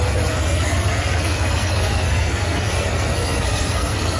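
Norfolk Southern intermodal freight train rolling past, its trailer- and container-laden flatcars making a steady, loud low rumble.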